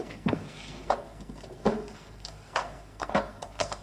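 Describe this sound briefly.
Handling noises on a wooden desk: an irregular string of knocks and clicks as folders and a small box-shaped recorder are moved about.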